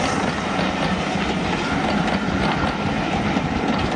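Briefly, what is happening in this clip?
Passenger coaches of a steam-hauled train rolling past close by, their wheels clattering over the rail joints.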